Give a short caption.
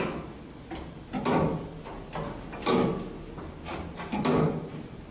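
Turret clock by J. Smith & Sons of Derby ticking steadily.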